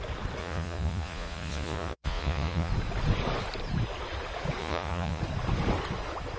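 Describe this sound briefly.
Wind buffeting the microphone over small waves lapping at the shore, broken by several abrupt cuts.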